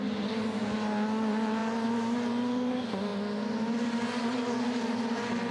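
Supercar Lites rallycross cars racing past with their engines at high revs. The engine note holds fairly steady, with one short dip in pitch a little past halfway.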